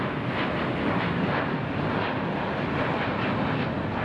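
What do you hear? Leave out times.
Airbus A330-300's Rolls-Royce Trent 700 turbofans at climb power just after takeoff: a loud, steady jet roar.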